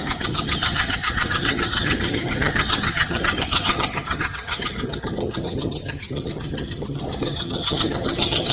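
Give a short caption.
Diesel locomotive hauling a passenger train under load, heard from a coach window: a fast, even chugging exhaust with a high turbocharger whine that slowly rises in pitch, getting gradually louder.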